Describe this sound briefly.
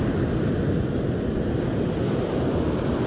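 Ocean surf breaking and washing up a sandy beach, mixed with wind rumbling on the microphone, as one steady noise.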